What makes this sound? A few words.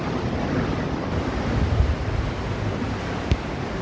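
ocean waves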